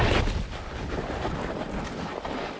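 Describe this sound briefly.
Wind rushing over a helmet-mounted GoPro's microphone during a ski run, with the hiss and scrape of skis on snow.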